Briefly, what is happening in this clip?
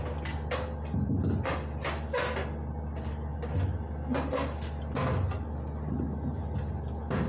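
Aluminium window-frame sections being handled and fitted together on a workbench.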